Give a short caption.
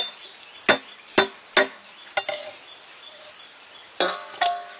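Heavy cleaver chopping down onto a thick wooden block.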